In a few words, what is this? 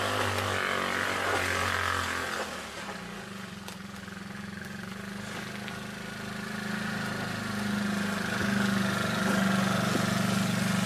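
ATV engine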